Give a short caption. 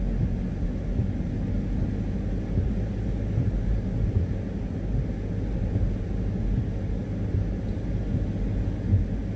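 Steady low rumble of a car's engine and tyre noise, heard from inside the cabin while driving on a wet road.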